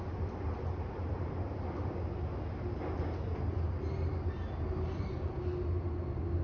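MTR M-train electric multiple unit running, heard from inside the passenger car: a steady low rumble from the wheels and running gear. A faint steady tone joins it about halfway through.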